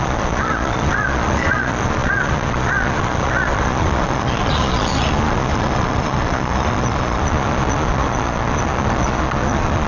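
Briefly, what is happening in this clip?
Outdoor ambience with birds calling.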